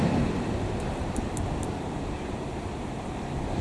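Passenger train of stainless-steel coaches rolling away on the rails, a steady rumble that slowly fades as it recedes, with a few faint high clicks about one and a half seconds in.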